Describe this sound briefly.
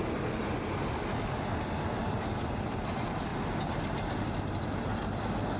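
Shantui SD16 bulldozer's diesel engine running steadily under load as it pushes soil and rocks.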